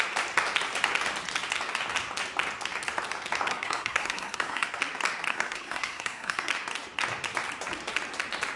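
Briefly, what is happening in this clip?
Audience applauding.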